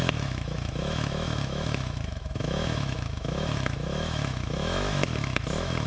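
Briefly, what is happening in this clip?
Honda CR500 two-stroke single-cylinder dirt bike engine running and revving up and down in bursts while climbing a rough, rocky trail, with occasional knocks and clatter from the ground and the bike.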